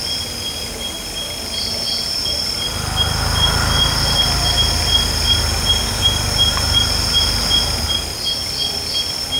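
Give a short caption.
Night chorus of crickets and other insects: a steady, high, fast-pulsed trill and a still higher band of repeated short chirps.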